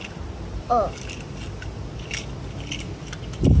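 Light clicks and scrapes of small die-cast toy cars being handled and set down on concrete, with a short low thump near the end, the loudest moment.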